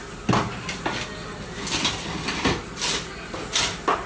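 Someone rummaging in a kitchen, searching for a lemon: scattered sharp knocks and clacks of cupboard doors and items being moved about, about five of them over a few seconds.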